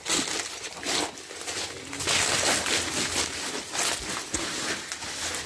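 Dry twigs and leaves crackling and snapping as someone pushes through brush and steps over leaf litter: an irregular string of crackles with a few louder snaps.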